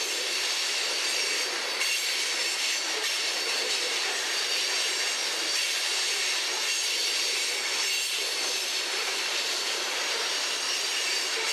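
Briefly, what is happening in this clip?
Coal hopper cars of a freight train rolling past with steady wheel-on-rail noise. A continuous high-pitched wheel squeal runs over it, with faint clicks as the wheels cross rail joints.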